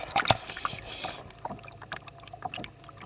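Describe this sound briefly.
Water moving around a kayak hull, heard through an underwater camera: a steady wash of sloshing and gurgling, broken by many irregular clicks and pops, over a faint steady low hum.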